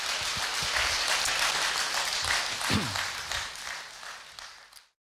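Audience applauding, fading and then cutting off shortly before the end.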